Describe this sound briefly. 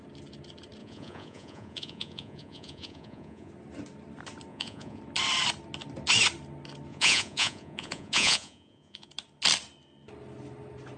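Scattered sharp metal clicks and clinks of hand tools and parts while a Honda Super Cub C50's clutch pack is bolted together.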